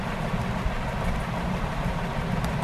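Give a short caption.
Steady low background rumble with a few faint clicks of computer keyboard keys.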